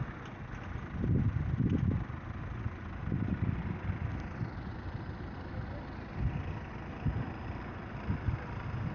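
Dump truck's diesel engine running steadily, its tipper bed raised after unloading soil, with several loud low thumps, the strongest about a second in.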